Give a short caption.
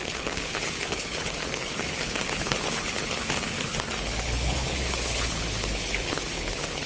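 Steady rain falling on a surface: an even hiss dotted with many separate drop ticks.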